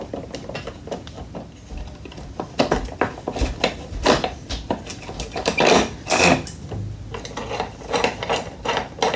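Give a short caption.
Screwdriver working the screws of an old metal electrical box and its armoured-cable clamp.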